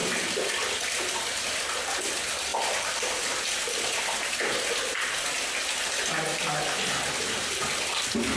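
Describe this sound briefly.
Cutting torch hissing steadily as it burns through the steel bolts of the blast door's lock top plate, with a few sharp pops.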